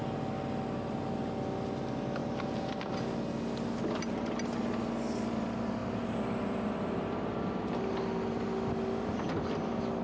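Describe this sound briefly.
Kubota U35-4 mini excavator's diesel engine running under hydraulic load, driving an Express Steel 36-inch brush cutter whose spinning blade gives a steady hum with held tones.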